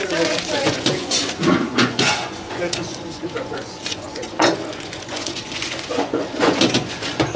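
Busy restaurant kitchen: faint background voices and the clatter of pans and utensils, with one sharp knock about four and a half seconds in.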